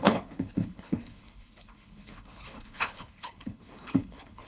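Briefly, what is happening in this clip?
Gloved hands working inside a car's engine bay: scattered clicks, knocks and rattles of metal parts and hoses being handled as the brake booster and master cylinder are worked loose.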